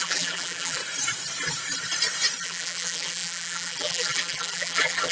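A jet of water from a hose nozzle hitting a car's tyre and wheel arch, a steady hiss with crackling splashes as mud is rinsed out of the arch.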